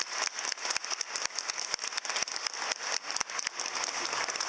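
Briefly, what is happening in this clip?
Crowd applauding.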